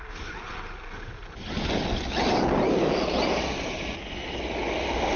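Traxxas X-Maxx RC monster truck driving over wet gravel and snow: a loud rushing of its tyres and drive sets in about two seconds in, peaks, then eases off a little.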